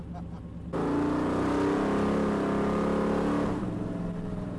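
Twin-turbo engine of a custom 1964 Ford Galaxie with a muffler-less 4-inch stainless exhaust, heard from inside the cabin: it cruises, then about a second in is put under hard acceleration and runs loud for about three seconds before easing off.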